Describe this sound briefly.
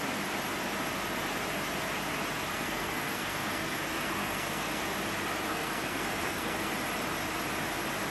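Steady mechanical hum and whir of a Mark Andy 2200 flexo label press running on the print floor.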